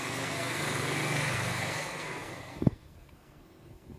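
Engine of a passing motor vehicle, growing louder to a peak about one and a half seconds in and then fading. A sharp knock comes near three seconds, and the sound drops away suddenly after it.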